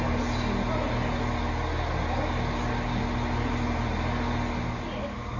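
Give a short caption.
West Midlands Railway Class 196 diesel multiple unit standing at the platform, its underfloor diesel engines running at idle.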